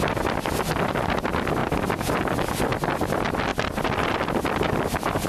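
Heavy thunderstorm rain pouring down, a loud, dense, steady patter of drops, with wind buffeting the microphone.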